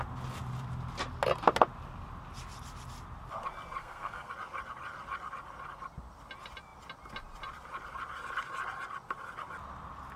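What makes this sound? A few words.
spoon stirring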